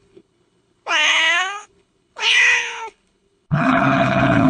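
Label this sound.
animals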